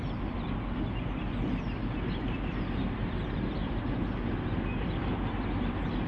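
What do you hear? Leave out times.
Two EMD G22AR diesel-electric locomotives hauling a loaded train of four-wheel log wagons at low speed. The engines and wagon wheels on the rails make a steady run that grows louder as the train approaches.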